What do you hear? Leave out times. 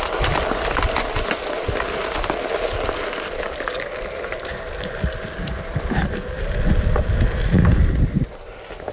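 Self-balancing one-wheel electric skateboard being ridden.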